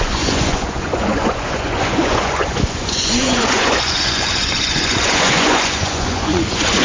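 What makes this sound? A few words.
waves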